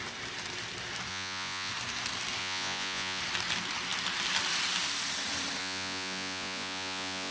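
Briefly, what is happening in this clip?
N gauge model trains running on the layout.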